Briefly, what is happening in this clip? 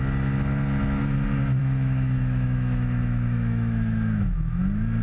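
Aprilia RSV Mille R's V-twin engine at full track pace.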